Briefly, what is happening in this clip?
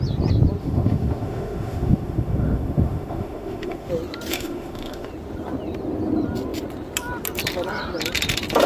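Gusty wind buffeting the microphone.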